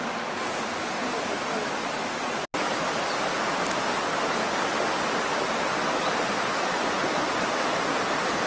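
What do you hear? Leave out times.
Shallow rocky stream running steadily over stones, an even rushing of water with a few brief dropouts at cuts.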